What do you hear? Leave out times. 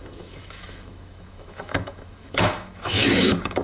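Sheet of paper being handled and cut.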